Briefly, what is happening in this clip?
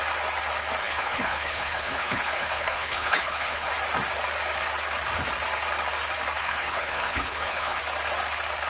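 Chicken pieces frying in hot oil in a frying pan: a steady sizzle, with a few short clicks as the metal turner knocks the pan.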